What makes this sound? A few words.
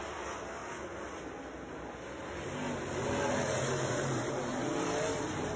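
race car engine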